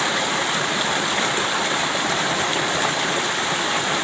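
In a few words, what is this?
stream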